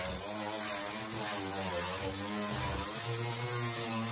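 Handheld electric power tool running against the wooden top of an old cabinet, with a steady hiss over a motor whine whose pitch dips and rises as it is pushed along.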